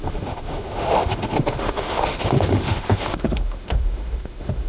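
Handling noise from a car dashboard: loose wiring rustling and many irregular clicks and knocks of plastic trim as a car stereo is pushed back into the dash, with a few dull low bumps in the second half.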